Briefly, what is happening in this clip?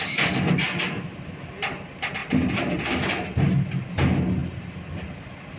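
SANY crawler crane creeping along a lowbed trailer deck on its steel tracks, with its engine running.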